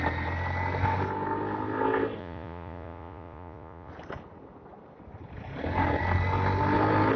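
Honda X-Blade 160's single-cylinder engine pulling under throttle twice, about two seconds each time, with quieter running in between. Near the end the revs fall away as the throttle closes.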